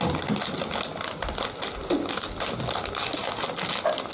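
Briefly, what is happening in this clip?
Plastic parts bag crinkling and rustling as it is cut open with scissors, with many small clicks of plastic bricks.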